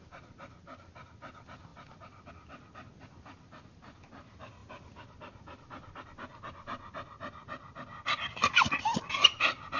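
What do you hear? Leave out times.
A dog panting quickly and evenly.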